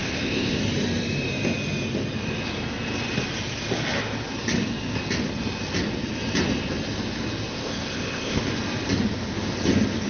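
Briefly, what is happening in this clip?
Electric seaming machine running along the standing seam of curved steel arch-roof panels, its rollers crimping the joint together. A steady high motor whine, with irregular clicks and knocks of sheet metal throughout.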